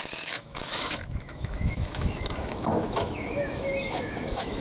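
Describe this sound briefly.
Hydraulic trolley jack being pumped up under a car, its handle and mechanism clicking and clanking.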